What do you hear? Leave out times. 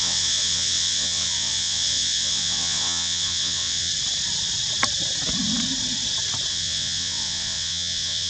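Steady, high-pitched insect chorus.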